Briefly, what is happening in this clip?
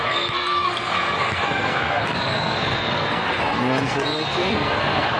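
Echoing din of a large hall full of volleyball games: ball hits and bounces, short squeaks and overlapping voices.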